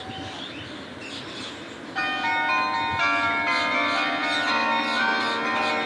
Dendermonde, België - Dendermonde carillon
From far, the Dendermonde carillon ringing the hour, and walking near me, a small dog really doesn't understand what I do !
Dendermonde, Belgium, 23 February 2019, 16:00